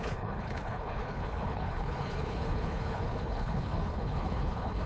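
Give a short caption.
Steady wind rush buffeting a handlebar-mounted camera's microphone, with tyre noise, as a road bike rolls along.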